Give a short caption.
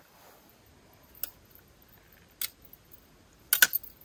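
Irregular sharp clicks and ticks from a fishing rod and reel being handled while the line is tangled.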